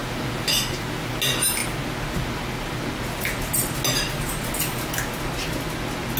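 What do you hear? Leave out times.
Metal forks clinking and scraping against dinner plates during a meal: a scattering of short, sharp clinks.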